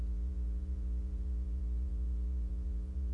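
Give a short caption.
Steady mains hum: a low electrical buzz with a ladder of evenly spaced overtones, unchanging in pitch and level.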